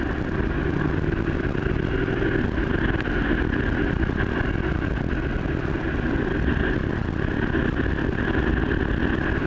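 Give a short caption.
Steady vehicle running noise at an even speed on a wet dirt road: engine, tyres and wind blending into one constant drone with no change in pitch or level.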